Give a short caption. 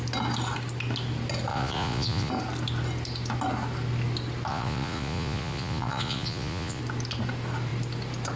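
Scattered clinks, knocks and scrapes of a metal utensil against a stainless steel pot and mesh strainer, over a steady low hum.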